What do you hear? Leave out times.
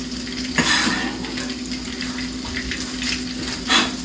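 Coconut-crusted fish fillets sizzling steadily in hot oil in a frying pan, over a steady low hum. Scattered sharp knocks of a knife and utensils on a cutting board break in now and then.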